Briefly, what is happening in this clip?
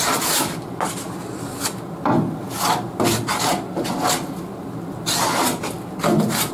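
A hand-held abrasive tool scraping in short, irregular strokes over hardened body filler on a steel quarter-panel patch, with brief pauses between runs of strokes.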